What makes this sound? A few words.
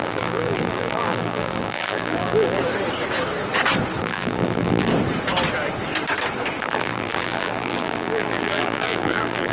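clicks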